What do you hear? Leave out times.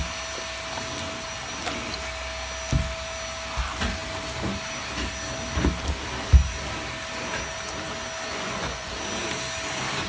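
A Great Pyrenees gnawing and crunching a chew treat: scattered clicks and cracks.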